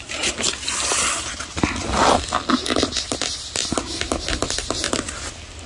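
A cotton pad rubbed and wiped over a small black testing stone lying on paper. It makes a string of quick scratchy rubbing strokes and small clicks, busiest in the middle few seconds.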